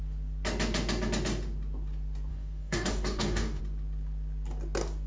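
A utensil scraping and tapping rapidly while butter is scooped from a tub into a saucepan, in two bursts of about a second each.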